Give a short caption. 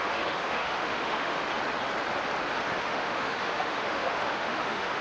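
Mountain creek running water: a steady, unchanging babble and rush with fine splashy detail throughout.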